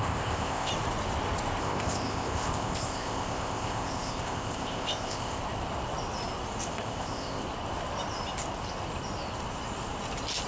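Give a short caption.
Sparrows and other small songbirds giving many short, high chirps over a steady background hiss.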